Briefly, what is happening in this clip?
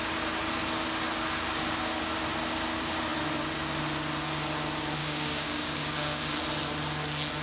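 Truck-mounted sewer vacuum and high-pressure water jetting unit running, a loud constant engine and blower drone with a steady hum.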